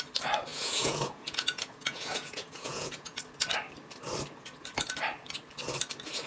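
Close-miked eating noises: a drink being sipped from a glass cup and braised pig's trotter being eaten by hand, with irregular small clicks and light clinks of tableware.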